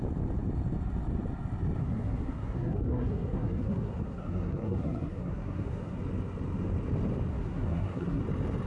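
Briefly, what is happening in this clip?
Tractor's diesel engine running steadily under load as it pulls a rotary tiller through a flooded rice paddy, puddling the mud.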